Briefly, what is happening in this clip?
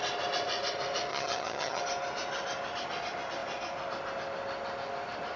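Model piggyback freight train, flatcars carrying trailers, rolling along the track: a steady rumble of wheels with fast fine clicking, growing louder as the cars pass close and easing off again, over a steady high whine.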